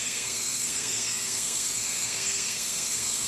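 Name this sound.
air blow gun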